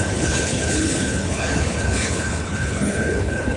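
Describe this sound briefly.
Freight train of tank cars, boxcars and covered hoppers rolling past, its wheels clacking over the rail joints.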